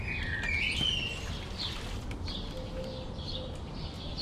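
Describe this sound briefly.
Small birds chirping steadily: a quick run of short, high chirps, with lower call notes now and then.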